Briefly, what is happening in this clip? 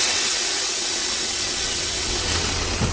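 Steam hissing steadily from an Ugly-class industrial saddle-tank steam locomotive as it runs light along the track.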